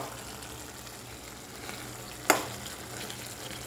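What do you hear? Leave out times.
Metal spoon stirring a potato curry in a metal pan, scraping and clinking irregularly against the pan over the steady hiss of the simmering liquid.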